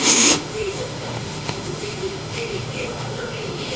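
A single short breath noise from the person, lasting about half a second, near the start; after it, near silence with only faint room tone.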